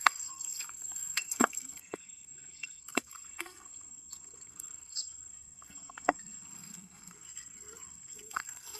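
Bait thrown into a pond, landing on the water with a few short, sharp plops, the last one a little over halfway through.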